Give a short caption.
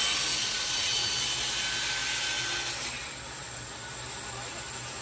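Band saw cutting through a large resin-rich pine burl (fatwood): a steady rasping saw noise over the low hum of the motor.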